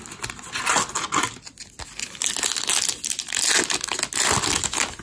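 Foil wrapper of a hockey card pack crinkling and tearing as it is ripped open by hand, loudest about four and a half seconds in.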